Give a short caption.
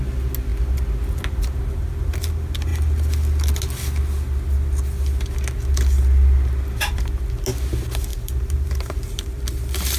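Small scattered clicks, taps and scrapes of fingers and steel tweezers handling the plastic midframe, parts and circuit board of a Samsung Galaxy S4 being taken apart, over a low steady hum.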